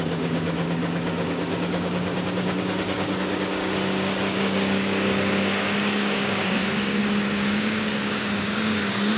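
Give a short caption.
A light pro stock pulling tractor's 466-cubic-inch engine running flat out under load as it drags the sled.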